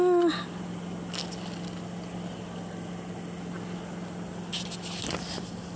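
A person's brief held vocal sound at the very start, then a steady low hum with a few faint clicks and rustles.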